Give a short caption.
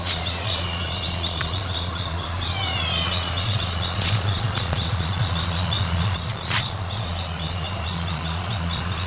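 Chorus of insects chirping in rapid, steady pulses, with occasional short falling calls from other night animals and a few light clicks over a low rumble.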